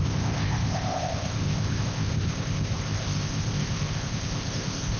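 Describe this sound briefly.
Steady outdoor background noise: an even hiss over a low rumble, like wind on the microphone.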